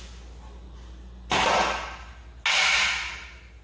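Two handling noises as a yellow plastic angle guide is picked up and set down on wooden molding: a short scrape-like noise about one and a half seconds in, then a sharper, louder knock a little over a second later that fades out.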